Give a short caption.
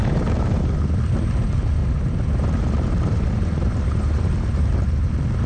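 Single-seat turbine-powered experimental helicopter (an Eagle R&D design) in flight, heard from inside the cockpit: a steady, loud rotor and turbine drone, heaviest at the low end.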